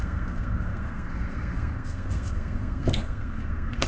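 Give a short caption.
Bowman baseball trading cards being flipped through by hand, one card slid off the stack after another: faint, irregular ticks of card against card over a low steady hum.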